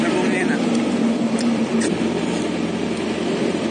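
Steady road, engine and wind noise of a moving pickup truck, heard from its open bed, with a low hum throughout and a brief click about two seconds in.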